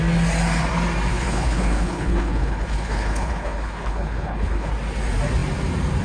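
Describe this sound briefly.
Steady low road and engine rumble of a car driving along city streets, with tyre hiss swelling as traffic passes.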